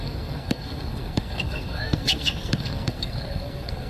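Basketball bouncing hard on an outdoor court as a player dribbles: five or six sharp bounces at uneven intervals of roughly half a second, over a steady background hiss.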